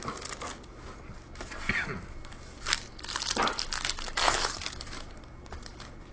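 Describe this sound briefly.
Foil trading-card pack wrappers being crinkled and torn open by hand in several short bursts, with cards being handled in between.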